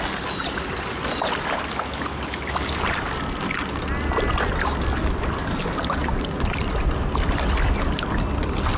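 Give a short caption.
Kayak paddle strokes: water splashing and dripping off the paddle blades as the kayak glides, in a steady wash of small splashes.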